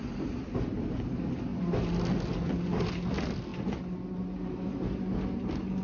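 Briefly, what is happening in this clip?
Hong Kong double-decker electric tram running along its street track, heard from on board. A steady hum from the drive has pitch that drifts slightly with speed, over the rumble of the wheels, with frequent clicks and rattles from the wheels on the rails.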